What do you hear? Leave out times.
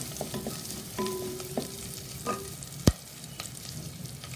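Onions, garlic and green chillies sizzling in hot oil in a nonstick pan, with a wooden spatula stirring them and scraping and tapping against the pan in many short clicks. One sharp knock.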